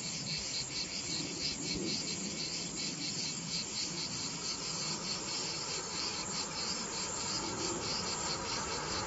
Barbat, Rab, Croatia, Pudarica - Sunny
Primorsko-Goranska županija, Hrvatska, 28 June